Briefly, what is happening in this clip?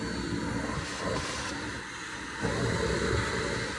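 Vacuum cleaner running steadily, its hose and extension wand drawn over a car trunk's carpet and plastic side trim, with a few short knocks of the nozzle.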